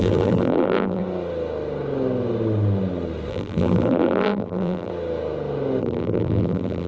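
Stock Gen 3 Ford Raptor's 3.5-litre EcoBoost V6 revved twice through its active exhaust in normal mode. It idles, climbs quickly about half a second in and again about three and a half seconds in, and each time settles back slowly to idle.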